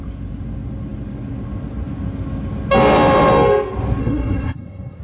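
Diesel locomotive's air horn giving one loud blast of just under a second, about two and a half seconds in. A steady low rumble from the approaching train runs underneath.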